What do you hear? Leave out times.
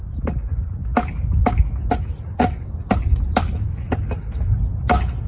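Hatchet chopping into a split half-log of cedar.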